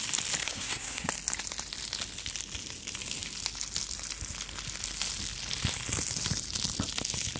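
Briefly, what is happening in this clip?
Long fingernails scratching and rubbing a rolled-up sheet of bubble wrap, a steady, dense crinkling and crackling with many small clicks.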